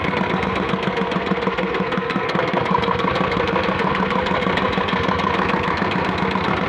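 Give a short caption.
Single-cylinder dompeng diesel engine running steadily, with an even, rapid beat of firing strokes.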